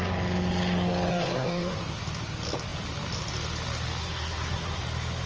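Propeller engine of a high-wing light aircraft running as it taxis on grass. It swells to its loudest about a second in, then runs steadily.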